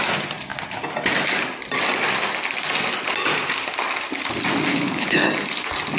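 Metal spoon scooping food out of a ceramic serving plate and clinking against the plates, over a continuous crackling noise with scattered small ticks.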